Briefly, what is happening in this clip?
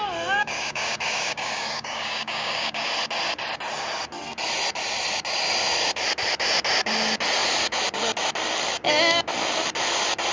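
Radio receiver static on a weak signal: a steady hiss broken by frequent crackles.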